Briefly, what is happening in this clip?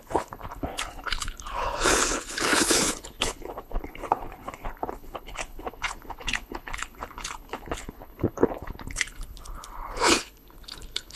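Close-miked eating of boiled bone-in lamb ribs: wet biting and chewing with rapid mouth clicks and smacks throughout, and a few longer, louder bites.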